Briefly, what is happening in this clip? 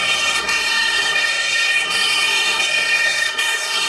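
Fire engine sirens from a convoy of passing fire trucks.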